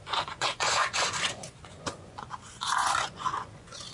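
Scissors cutting through inked card, with the paper handled between cuts: a few short snips in the first second and a half, then a longer cut about three seconds in.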